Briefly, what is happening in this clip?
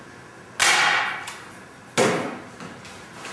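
Staple gun firing staples through canvas into a wooden stretcher bar.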